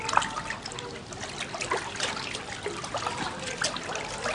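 Hot tub water bubbling and lapping, with a fast irregular patter of small splashes.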